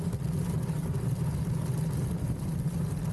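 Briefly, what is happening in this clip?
DN-class iceboat running fast over the ice: a steady low rumble from its steel runners with a noisy hiss over it.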